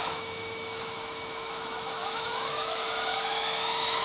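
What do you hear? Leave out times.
Electric hydraulic pump and brushed slewing motor of a 1/14-scale LESU RC hydraulic excavator whining as the upper body swings round.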